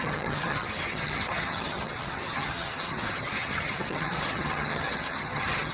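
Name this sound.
nail polish bottle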